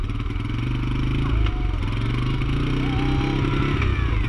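A small vehicle's engine running steadily as it tows a loaded trailer and begins to pull away.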